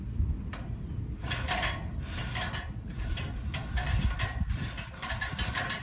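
Aluminium extension ladder being raised against a palm trunk: the sections slide and the rung locks clatter and click over and over, growing denser about one and a half seconds in.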